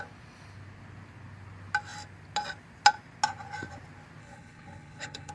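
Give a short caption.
Metal spatula clinking against a ceramic plate while fried fish is moved onto it: about a dozen sharp taps in uneven clusters, several ringing briefly.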